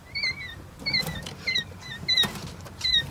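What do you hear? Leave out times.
Eight-day-old quail chicks peeping, short high chirps repeated many times over, with a few sharp knocks among them.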